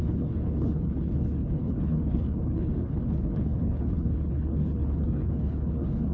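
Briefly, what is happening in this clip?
Steady jet-engine and airflow noise heard inside an airliner cabin.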